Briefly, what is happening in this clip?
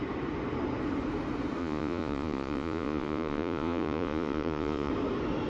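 Euskotren CAF electric trains in an underground station. The first pulls away with a rising electric motor whine over a steady rumble.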